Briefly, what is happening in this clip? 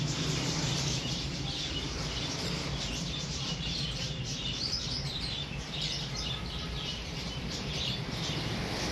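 Birds chirping quickly and continuously over a steady low rumble like traffic.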